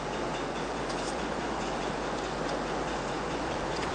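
Steady hiss and rumble of background noise with a low hum running under it, no change through the pause.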